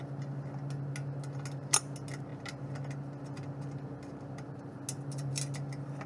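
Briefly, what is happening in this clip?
A hand screwdriver driving bolts into the brackets of an aluminium extrusion frame.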